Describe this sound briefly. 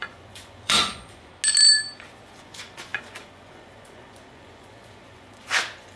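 Hammer blows on hot steel at the anvil.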